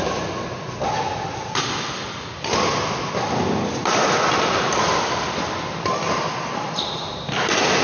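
Badminton rally: rackets striking the shuttlecock about six times, each sharp hit ringing out in the big hall, the loudest about four seconds in and the last near the end.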